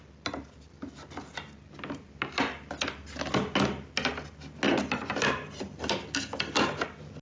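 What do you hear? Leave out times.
Pneumatic brad nailer driving nails into wooden boards.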